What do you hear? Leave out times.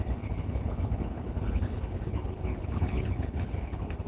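Outdoor ambience.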